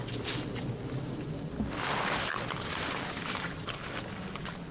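A tarp and its cord being handled while it is rigged over a ridgeline: scattered rustles and light footsteps, busiest about halfway through, with one sharp click.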